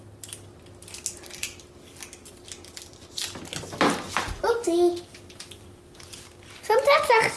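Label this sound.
candy wrapper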